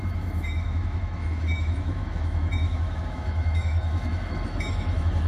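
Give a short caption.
Two diesel-electric freight locomotives running light past at close range: a heavy engine rumble with a high whine on top.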